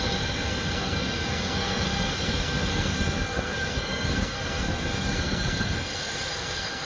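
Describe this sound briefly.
Boeing 737-800's twin CFM56-7B turbofan engines running at taxi power: a steady jet whine with several high tones over a rushing roar.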